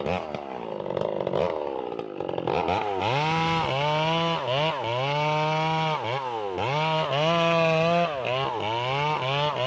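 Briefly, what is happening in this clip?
Two-stroke chainsaw cutting sengon logs, the engine revving up and falling back again and again as the throttle is squeezed and eased, with a few brief spells of lower engine speed between cuts.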